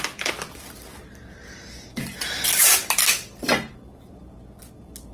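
Hands handling packaged gift items and craft materials: light clicks and taps, with a louder crinkly rustle about three seconds in.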